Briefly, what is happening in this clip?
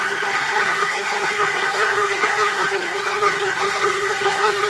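Karaca Mastermaid Chef Pro 1750 W stand mixer's motor running as its dough hook kneads mantı dough.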